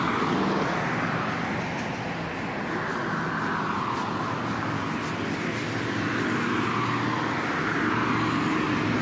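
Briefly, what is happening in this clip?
Traffic on a multi-lane city road.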